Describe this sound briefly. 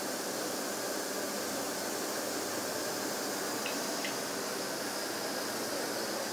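Pneumatic riveting equipment running loud and steady with a hissing, mechanical noise.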